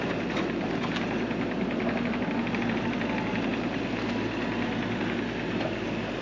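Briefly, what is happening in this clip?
Bobcat E42 mini excavator's diesel engine running steadily under load while it grades, with scattered knocks and cracks of the bucket working dirt and stone.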